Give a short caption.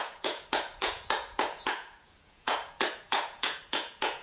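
A round wooden disc tapped down again and again onto a paper-wrapped layer of firework stars, packing them in.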